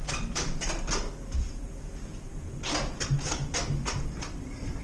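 Quick footsteps on a hard stairway and floor, two runs of sharp steps at about four a second, one near the start and one a little after the middle, over a low steady hum.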